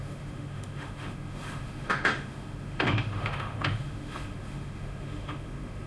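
Metal-on-metal clunks and clinks as the bed stop and fittings of a Harrison L5 metal lathe are moved by hand, about half a dozen separate knocks over a steady low hum.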